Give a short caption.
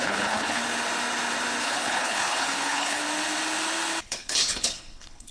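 Countertop blender running at full speed through a liquid soybean mixture, its motor pitch rising as it spins up.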